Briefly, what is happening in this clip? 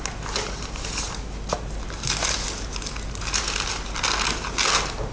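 Paper crinkling and rustling as a folded note is opened and unfolded by hand, in a run of irregular crackles.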